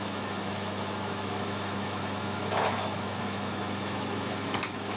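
Steady machine hum in a machine shop. A short rustling scrape comes about two and a half seconds in, and a sharp click about four and a half seconds in.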